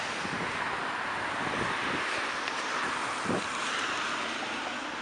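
City street traffic: cars driving past on the road, a steady hiss of tyres and engines, with a brief louder swell about three and a half seconds in.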